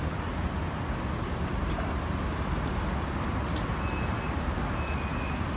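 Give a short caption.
Steady low rumble of city street ambience: distant traffic and air on a phone microphone, with a few faint footstep clicks.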